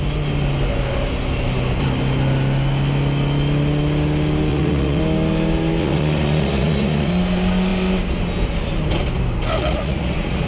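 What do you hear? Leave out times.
VW Fun Cup race car engine heard from inside the cockpit under racing load.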